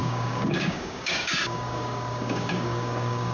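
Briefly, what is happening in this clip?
Tyre-changer machine's turntable motor running with a steady hum while the tyre lever and mount head clank against the steel wheel as the tyre is pulled off the rim.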